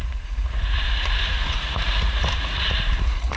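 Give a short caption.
Mountain e-bike ridden fast over a rough dirt trail: wind rumbling on the camera microphone, with frequent sharp knocks and rattles as the bike hits bumps.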